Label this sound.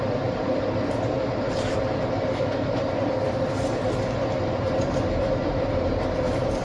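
room hum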